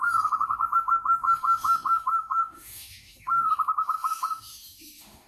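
A caged zebra dove (perkutut) cooing: two bouts of quick, rolling, even notes, a longer one and then a shorter one about a second later.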